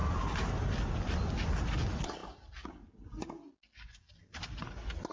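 Outdoor tennis court ambience: a steady background hiss that cuts off abruptly a little over one and a half seconds in. After it, quieter air with a few scattered sharp taps.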